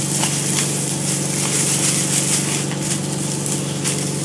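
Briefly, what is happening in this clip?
A kitten batting a small shiny toy about on a hard polished surface: a few light rustles and taps.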